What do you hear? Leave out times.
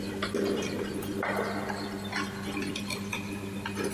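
Irregular small clicks and taps of hands handling and twisting insulated copper wires inside plastic electrical junction boxes, over a steady low hum.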